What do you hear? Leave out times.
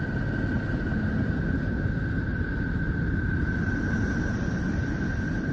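NASA 'space sound' of Neptune: radio emissions recorded by Voyager 2 and converted to audio.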